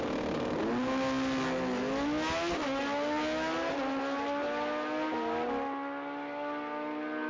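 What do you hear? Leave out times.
Drag-racing motorcycle engines held at high revs on the line.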